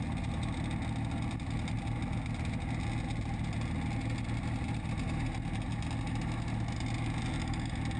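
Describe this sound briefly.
Suzuki RG500's two-stroke square-four engine idling steadily, heard up close, with other two-stroke race bikes running around it.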